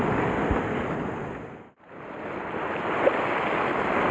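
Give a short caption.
Sea surf washing and breaking on a rocky shore, heard as a steady rushing, with wind buffeting the microphone.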